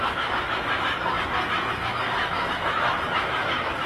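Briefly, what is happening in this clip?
Tinplate model trains running on metal track, a steady rolling clatter of wheels on rails.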